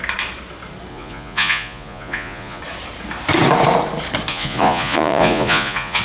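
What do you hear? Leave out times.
Metal pastry wheel cutter and utensils clinking, knocking and scraping on a stainless steel bakery table while dough is cut.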